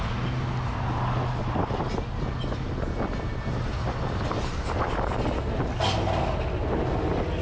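Motorcycle engine running nearby with a steady low note, with some wind on the microphone.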